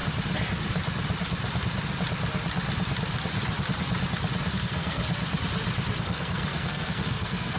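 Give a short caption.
Engine of a small two-wheeled walk-behind tractor running steadily under load as it pulls a plough through the soil, a low, fast, even engine note.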